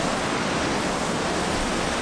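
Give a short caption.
Whitewater rapids of a mountain river rushing through a rocky gorge, a steady, loud rush of water.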